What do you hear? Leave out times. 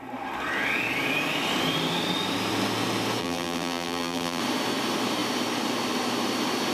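Multo Cooking Pal cooking robot in its deep-clean cycle. Its motor spins the blades up with a rising whine.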